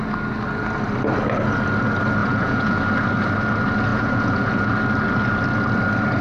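Two sharp clicks about one and a half seconds in, then a steady hiss with a thin, even whine: the grill pan sizzling on the gas burner while chicken breast cooks.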